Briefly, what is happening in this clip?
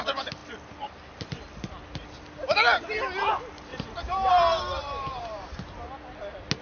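Footballs being struck in quick one-touch passes on grass, a string of short sharp thuds, with players shouting and calling out in between.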